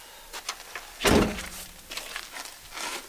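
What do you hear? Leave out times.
Jeep Wrangler's rear flip-up window glass being shut.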